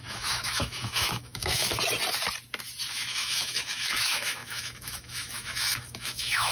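Washi tape being pulled from its roll and pressed onto folded card stock, with hands rubbing and handling the paper: a string of faint, short rustles and scrapes.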